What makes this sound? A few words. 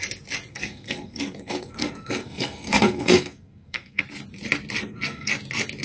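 motherboard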